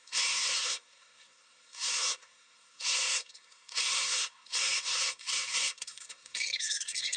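Singer electric domestic sewing machine stitching fabric in short runs: about six bursts of under a second each with brief stops between, then a faster, stuttering run near the end.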